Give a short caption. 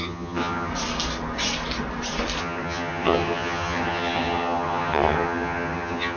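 Dishes clinking and being set down.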